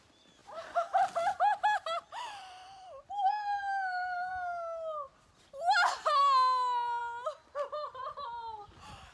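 A woman's excited vocal reaction: quick bursts of laughter, then two long, high cries that slide down in pitch, followed by a few shorter exclamations.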